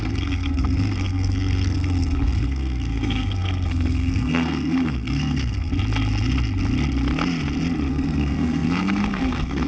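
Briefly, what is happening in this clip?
ATV engine running steadily while ridden over rough grass.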